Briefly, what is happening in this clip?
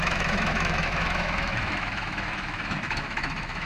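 Massey Ferguson 375 tractor's diesel engine working under load as it drags ploughs on a chain.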